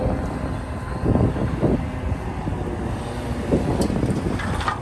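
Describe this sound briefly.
Large Hitachi ZX670LC hydraulic excavator working: its diesel engine runs steadily under load.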